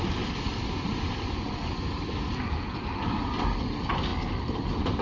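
Steady wind rumbling on the microphone over river water, with splashing as a cow drops from a cattle barge into the river near the start. A single sharp knock comes about four seconds in.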